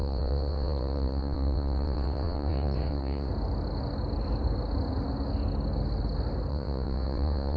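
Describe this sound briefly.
Night-time outdoor ambience: a steady low rumble under a continuous high-pitched whine.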